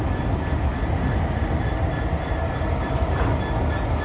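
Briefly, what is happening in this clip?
Class 66 diesel-electric freight locomotive, with a two-stroke V12 engine, running slowly towards and past the listener with a steady engine drone.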